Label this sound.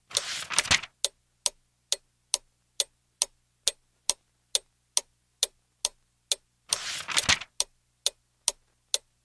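clock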